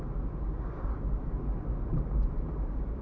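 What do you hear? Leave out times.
Car driving slowly, heard from inside the cabin: a steady low rumble of engine and tyres on the road, with occasional short clicks and knocks.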